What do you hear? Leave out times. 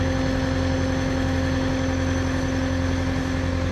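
Kubota SSV65 skid steer's diesel engine running at a steady speed while the hydraulics lift and lower the loader arms and bucket.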